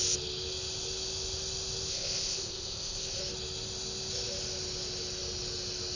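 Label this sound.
paint sprayer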